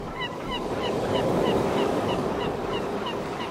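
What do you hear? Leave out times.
Nature ambience.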